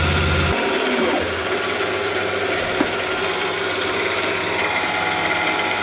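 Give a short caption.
A ZX7045 mill-drill running while a roughing end mill cuts a notch in steel box section, making a steady machine hum with the whine of the cut.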